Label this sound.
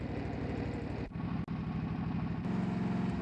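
lawn tractor engine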